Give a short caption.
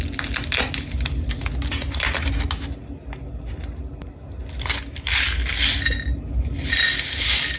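Popping candy packets being crinkled and torn open by hand and their crystals tipped out onto a plate.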